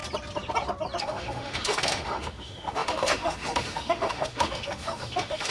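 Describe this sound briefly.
Shamo and asil cross gamefowl clucking in their pens.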